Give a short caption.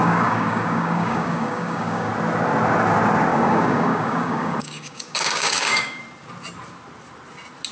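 A kiln door's handle and latch clack open.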